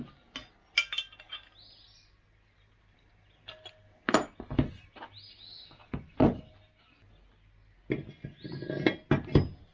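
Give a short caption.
Small metal parts clinking and tapping: nuts, washers and a clamp rod being fitted around a pair of sharpening stones.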